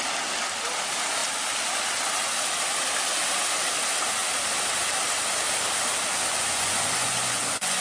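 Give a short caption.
Water cascading over the stone ledges of a landscaped waterfall into a pool.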